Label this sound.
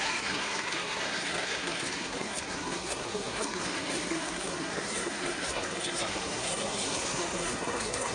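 train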